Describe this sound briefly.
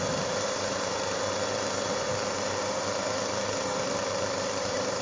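Chainsaw engines running steadily.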